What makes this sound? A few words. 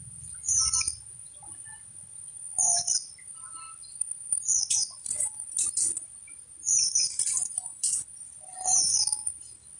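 bird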